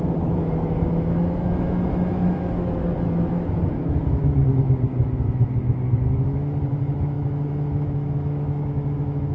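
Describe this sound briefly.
Polaris two-stroke snowmobile engine running steadily at trail speed under a wash of track and wind noise.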